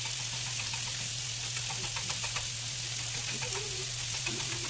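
Chicken frying on a stovetop griddle with a steady sizzle, and faint clicks of a whisk stirring cornstarch slurry into sauce in a saucepan.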